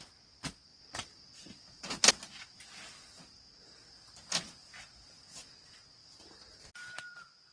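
Steady high chirring of crickets, with scattered sharp knocks and clicks from bamboo being worked by hand. The loudest knock comes a little over two seconds in. A brief high tone sounds near the end.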